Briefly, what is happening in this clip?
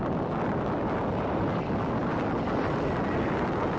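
A-10 Thunderbolt II jets taking off, their twin General Electric TF34 turbofans at takeoff power making a loud, steady, even noise, mixed with wind on the microphone.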